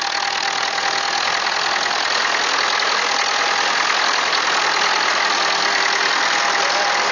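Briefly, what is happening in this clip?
Vintage tractor engine labouring steadily as it pulls a plough through the ground, with a wavering whine over the drone.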